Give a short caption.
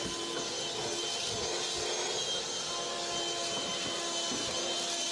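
Black & Decker vacuum cleaner switched on.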